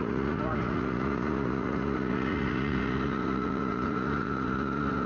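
Honda CG 125 Fan's single-cylinder four-stroke engine held at high revs in a flat-out top-speed run, a steady drone as the bike passes 100 km/h, with wind rushing over the microphone. The engine is running on a freshly readjusted carburettor air-fuel mixture, set to cure a lack of power.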